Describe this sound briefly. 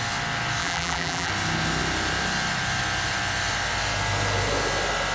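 Pressure washer running steadily, its motor and pump making a hum with several fixed tones over a hiss of water jetting through the fins of a dirt-clogged car AC evaporator coil.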